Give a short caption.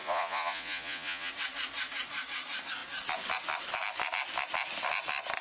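Battery-powered walking plush toy pig running: its motor and gears make a fast steady rattle while it oinks over and over, quite loud.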